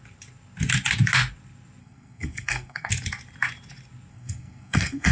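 Typing on a computer keyboard: several quick runs of keystrokes, separated by short pauses.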